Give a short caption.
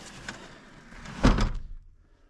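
A vehicle's doors and latches being worked.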